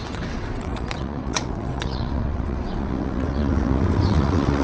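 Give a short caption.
Low-level outdoor ambience: faint bird chirps, a few sharp clicks.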